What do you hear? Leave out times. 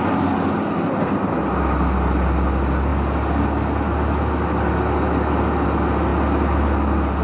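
Diesel engine of a loaded army IVECO 6x6 truck pulling uphill, heard from inside the cab.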